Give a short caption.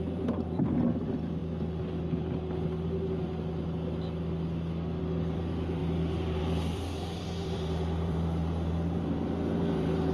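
Cat 305.5E2 mini excavator working, its diesel engine running steadily under hydraulic load.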